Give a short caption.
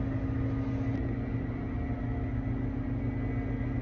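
Steady low hum of a cruise ship's machinery, with a faint high whine above it.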